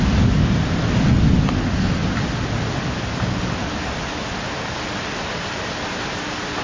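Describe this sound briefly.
Heavy rain in a strong wind: a steady hiss.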